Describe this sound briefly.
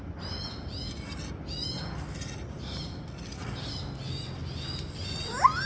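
Small birds chirping over and over in short high notes.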